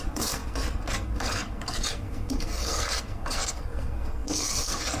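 A utensil scraping the inside of a mixing bowl in a series of short, irregular strokes, as the last of the brownie batter is emptied into the baking tray.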